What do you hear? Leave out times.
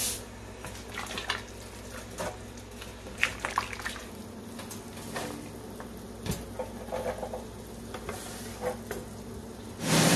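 Chopped garlic frying in hot oil in a small pan.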